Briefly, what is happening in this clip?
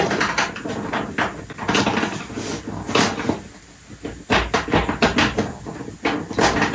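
Irregular knocks, taps and scraping as a drain tube is shoved up through a small port in the bottom of a metal vending-machine cabinet, with rustling in between.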